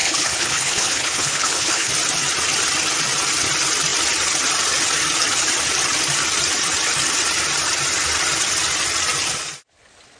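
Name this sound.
stream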